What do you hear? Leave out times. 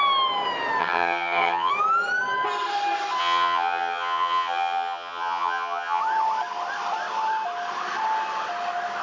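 Fire engines' sirens and two-tone horns on an emergency run.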